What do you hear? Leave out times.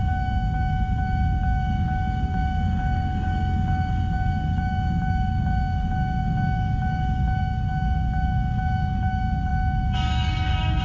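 Level-crossing warning alarm sounding one steady, unbroken tone over a low rumble of waiting traffic.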